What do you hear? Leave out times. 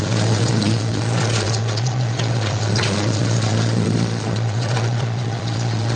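Dishwasher running a wash cycle clogged with suds from dish soap: water spraying and splashing inside the tub over a steady low hum from the wash pump. The pump is pulling in foam and not building enough pressure, so the wash arm is slowing.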